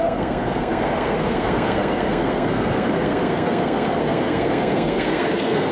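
New York City subway train running through the station: a loud, steady noise of wheels on the rails.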